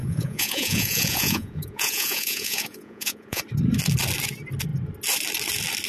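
Stick-welding arc crackling and hissing on thin steel tubing, in several short runs with brief gaps where the arc is broken and restruck.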